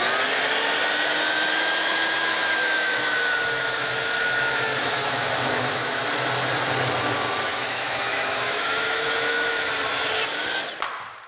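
Skilsaw carpentry chainsaw, a worm-drive saw driving a chain bar, cutting through a 6x6 cedar beam in one long pass: a steady motor whine with chain rasp, its pitch dipping slightly mid-cut. Near the end there is a click and the saw winds down quickly.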